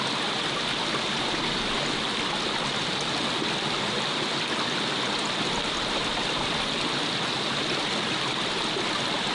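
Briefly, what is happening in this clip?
A shallow, rocky forest stream flowing and trickling over stones: a steady, even rush of water that does not change.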